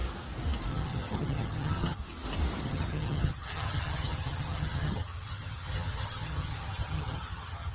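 Sea breeze buffeting the phone's microphone in uneven gusts of low rumble, over a steady hiss from the surf and the seafront.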